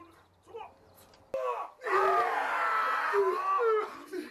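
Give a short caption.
Men's voices shouting and chanting in short bursts.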